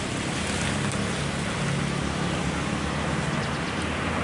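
A silver SUV pulling away and driving off along the road: a steady low engine hum with tyre and traffic noise.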